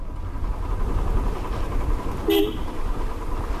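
Motorcycle engine running at low riding speed as a steady low rumble, with one short vehicle-horn toot about two and a half seconds in.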